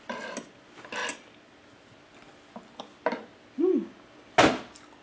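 Spoon and fork scraping and tapping against a wooden plate while cutting a vegetable pancake, as a string of short noises and small clicks. There is a brief hummed mouth sound just before four seconds and a louder burst of noise near the end.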